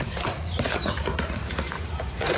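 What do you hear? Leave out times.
Metal spoons tossing a raw beef salad in a plastic container.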